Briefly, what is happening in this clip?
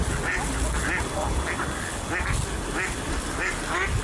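Mallard ducks quacking.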